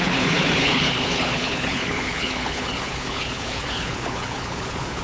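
Outdoor ambience: scattered short bird chirps over a steady low drone and an even background hiss.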